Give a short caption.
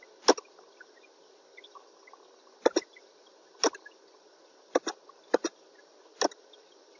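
Computer mouse clicking.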